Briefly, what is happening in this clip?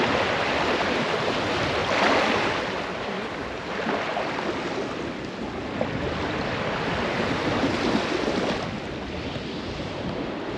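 Small waves washing up onto a sand beach.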